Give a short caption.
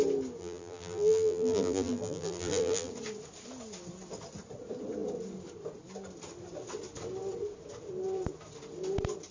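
A grey pouter pigeon cock cooing over and over with its crop inflated, a continuous low, wavering coo.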